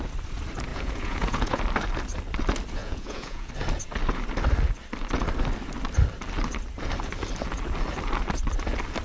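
Mountain bike descending rough dirt singletrack: a steady low rumble of tyres and air on the move, broken by frequent sharp knocks and rattles as the bike hits roots and rocks.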